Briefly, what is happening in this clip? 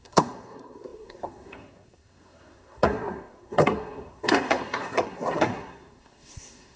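Steel suspension bracket and clamp being handled and fitted against a car's frame: irregular metal knocks, clinks and scraping, in clusters with short pauses between.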